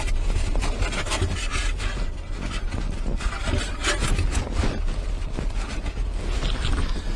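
Polystyrene foam block rubbing and scraping against the car's plastic interior trim and mat as it is worked into place by hand, with many small knocks and clicks.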